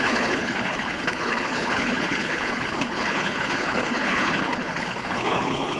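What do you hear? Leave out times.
A bamboo train (norry) running along a rough rail track.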